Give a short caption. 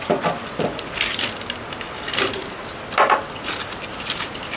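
Dry sticks and twigs snapping and knocking as they are broken and fed into a small wood fire.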